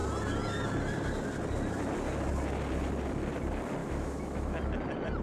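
Geyser erupting: a steady rush of water and steam, with heavy wind rumble on the microphone. Onlookers' voices near the start.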